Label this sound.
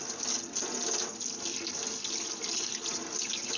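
water tap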